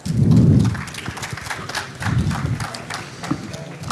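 Sparse, quiet clapping from a small audience, a scattering of individual claps rather than a full round of applause, with a low muffled swell of noise near the start.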